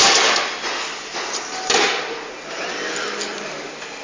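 Coffee vending machine clanking: a loud clunk just after the start that rings briefly, then a second, sharper knock about two seconds later.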